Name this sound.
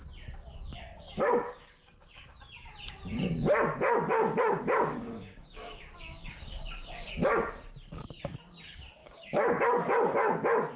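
chicken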